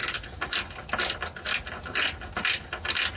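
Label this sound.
ratchet wrench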